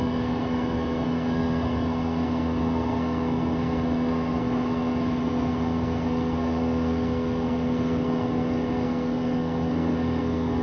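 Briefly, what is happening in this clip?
Boeing 737-700 passenger cabin over the wing: the CFM56-7B turbofans' steady drone, with a constant low hum and faint steady whining tones above it.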